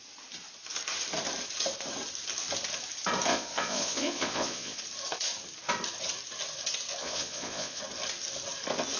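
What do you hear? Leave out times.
Boiled tripe sizzling as it fries in a non-stick pan, with a wooden spoon stirring it and scraping and knocking against the pan.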